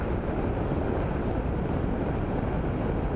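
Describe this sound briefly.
Steady wind rush over a helmet-mounted microphone on a Honda ST1300 motorcycle at road speed, with the bike's engine and tyre noise underneath. The mic's lost windsock has been replaced by an improvised ShamWow cover.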